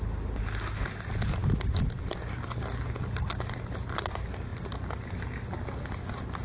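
Small waves lapping and splashing against a stone lakeshore wall: irregular clicks and crackles over a low steady rumble, with a louder splash about one and a half seconds in.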